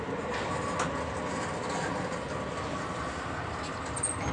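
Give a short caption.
Hydraulic elevator's pump motor running as the car is sent upward.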